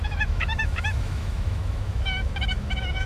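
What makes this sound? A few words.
animal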